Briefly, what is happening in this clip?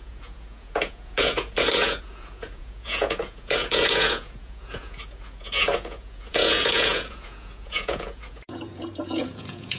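A steel bowl being knocked and scraped by a cat on a wooden floor: a string of short, irregular clattering bursts.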